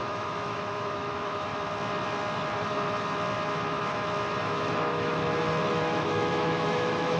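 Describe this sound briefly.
Grand Prix racing car engines running at speed.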